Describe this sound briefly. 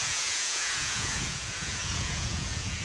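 Rebuilt Merchant Navy class 4-6-2 steam locomotive 35028 'Clan Line' approaching at speed: a loud rushing hiss of steam over a fast, rhythmic low rumble.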